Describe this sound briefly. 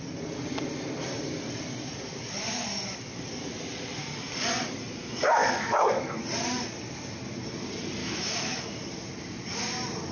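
Blade 350 QX quadcopter's motors and propellers whining steadily as it hovers and flies low. A dog barks now and then.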